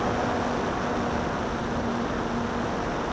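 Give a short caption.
Parkzone P-51 RC plane's electric motor and propeller running steadily in flight, with heavy wind rush over a wing-tip keychain camera's microphone.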